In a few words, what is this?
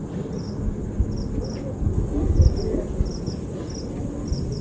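cricket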